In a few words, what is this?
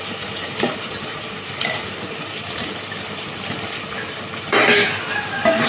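cooking pan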